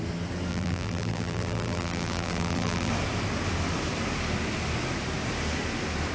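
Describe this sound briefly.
Street traffic at an intersection.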